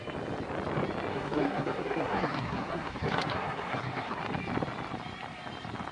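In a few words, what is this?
bicycle ride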